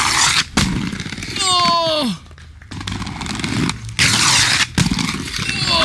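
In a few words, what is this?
inline skates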